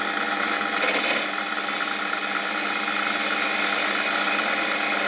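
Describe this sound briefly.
Metal lathe running under a facing cut on a home-cast aluminium bar: a steady motor and gear whine, with the hiss of the tool cutting swelling and easing several times. It is cutting cleanly.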